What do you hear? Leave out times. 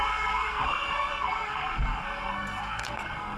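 Fire engine siren approaching and passing: a fast, repeated rising-and-falling yelp over a lower two-note tone.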